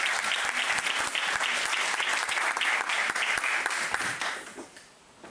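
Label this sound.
audience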